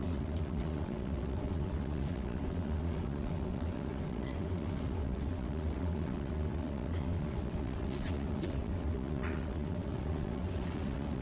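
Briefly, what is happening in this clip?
Evcon (Coleman) 80% low-NOx gas furnace running: a steady low rumble with a faint steady hum under it. A few faint clicks come through it.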